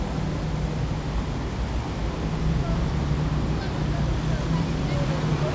Boulevard Saint Germain - Traffic cop Boulevard Saint Germain
Traffic with traffic cop Boulevard Saint Germain, Paris.